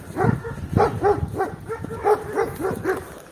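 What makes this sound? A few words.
dog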